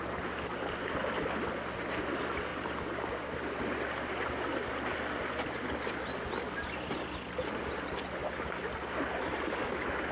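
Steady rushing noise of a creek running under a wooden footbridge, with scattered light ticks and one sharper tap near the end, over a low steady hum.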